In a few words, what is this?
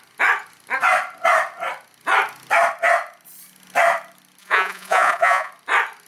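dog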